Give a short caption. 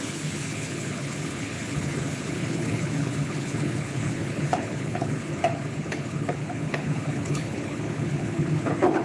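Marinated chicken pieces sizzling as they are tipped into hot oil and fried onion and ginger-garlic paste in a kadai. The frying hiss is steady, with a few clinks against the pan.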